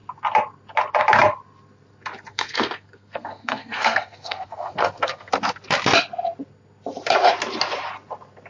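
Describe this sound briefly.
A vintage terminal keyboard being handled by gloved hands: irregular clicks, knocks and rubbing as it is lifted, turned over and set down on a cutting mat.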